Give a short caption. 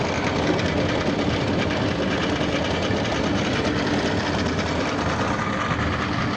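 Small single-cylinder petrol engine running steadily, driving a belt-driven forage chopper for grass.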